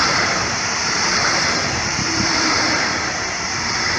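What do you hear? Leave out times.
Electric locomotive-hauled double-deck regional train passing close by: a steady rush of wheels on rails with a hissing edge that swells as the locomotive comes past and fades as the last coach goes.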